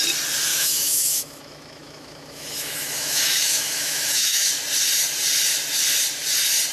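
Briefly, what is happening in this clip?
Compressed air hissing from an air line fed straight to the power divider diaphragm on a Volvo G88 truck, a leak the mechanic expected, with the diesel engine idling underneath.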